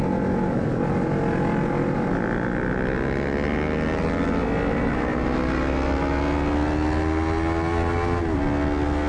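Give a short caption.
Yamaha R25's 250 cc parallel-twin engine accelerating hard through the gears. Its pitch climbs several times and drops at each upshift, over steady wind rush.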